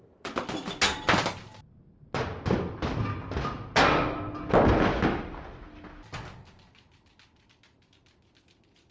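Spinning, razor-sharpened ceiling fan blades chopping repeatedly into a large watermelon: a rapid run of sharp chops and splatters in two bursts, the first short and the second lasting about four seconds. Scattered light ticks follow and die away.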